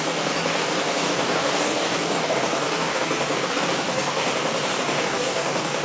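Air-cooled single-cylinder engine of a Pro Jr. mini drag bike running steadily, with rapid even firing pulses and no revving.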